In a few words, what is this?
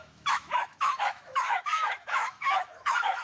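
dog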